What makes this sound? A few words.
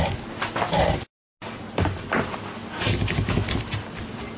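kitchen knife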